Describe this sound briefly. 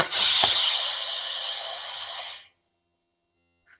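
Fingers rubbing a latex balloon.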